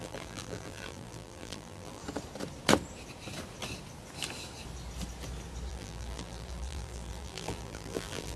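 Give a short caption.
Hollow bamboo sections knocking and clicking as they are set and pressed upright into an earth wall, with handling rustles.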